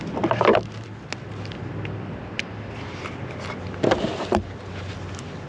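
Clicks and rustles from handling gear close to the microphone, in two short bursts about half a second in and about four seconds in, over a faint low steady hum.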